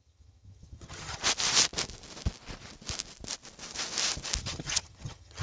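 Handling noise from a tablet camera's microphone being moved about and rubbed close up: rustling and scraping with several dull knocks, starting about half a second in.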